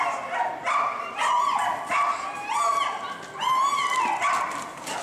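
A dog barking in a run of high-pitched yips, about one every second or a little faster, each bark short with a slight rise and fall in pitch.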